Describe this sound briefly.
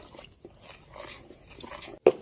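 Hand mixing a runny flour, egg and milk batter in a plastic bowl with soft wet squelches.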